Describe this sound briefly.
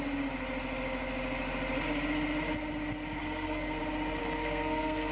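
Digger derrick truck's engine running with its hydraulics working as the boom is operated: a steady machine hum whose pitch sags briefly and recovers several times as functions are engaged.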